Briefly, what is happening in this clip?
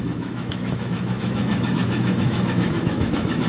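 Ship's engine running steadily, a low hum under a broad rushing noise.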